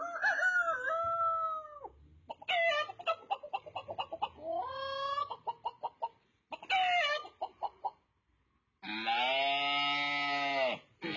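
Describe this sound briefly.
A man imitating animal calls with his voice.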